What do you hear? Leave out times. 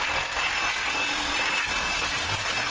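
Handheld electric air blower running steadily with a high motor whine, blowing water off the sensors and connectors of a freshly washed car engine bay.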